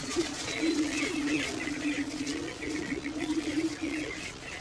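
Prairie chickens calling on their display ground: a low, steady cooing boom that stops about four seconds in, over many short higher cackles and whoops from the flock.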